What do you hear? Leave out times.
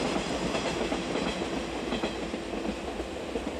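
JNR Class 485 electric train passing at speed.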